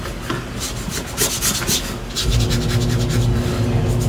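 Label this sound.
paintbrush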